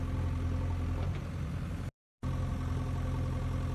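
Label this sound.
engine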